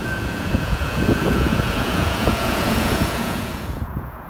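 SEPTA electric commuter train passing at close range, its wheels rumbling and clattering over the rails. The sound eases off as the last cars go by and thins abruptly about four seconds in.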